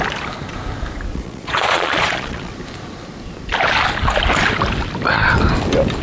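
Hooked smallmouth bass thrashing and splashing at the surface beside the boat as it is played in: three bursts of splashing, about one, three and a half, and five seconds in, over a steady low rumble of wind and river.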